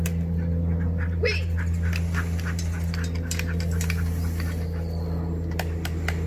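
A steady low mechanical hum that holds one pitch throughout, with scattered light clicks and ticks over it. It cuts off suddenly right at the end.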